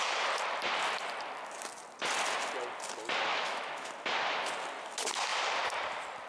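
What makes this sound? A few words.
pistol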